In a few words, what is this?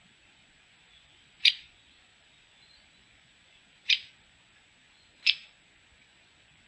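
woodpecker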